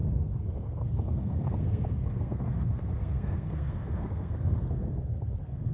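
Steady low rumble of a small motorboat under way, with wind buffeting the microphone.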